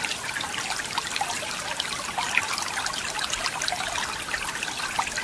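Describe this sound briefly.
Steady rushing background noise with faint scattered ticks, broken by a few soft low thumps.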